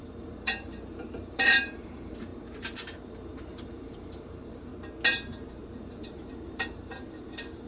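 Irregular sharp clinks of metal against glass as a stainless steel spigot is worked and tightened into the opening of a glass beverage dispenser, the loudest about one and a half seconds in and again just past the middle.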